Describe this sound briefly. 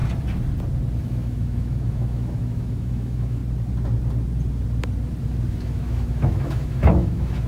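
Steady low hum and rumble inside a Hitachi Build Ace Quality 80II elevator car riding upward.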